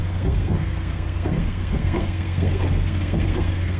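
Hand-operated hydraulic cab-tilt pump on a 7.5-ton lorry being worked with a bar, giving short, irregular knocks and clicks about every half second as the cab tilts forward. A steady low hum runs underneath.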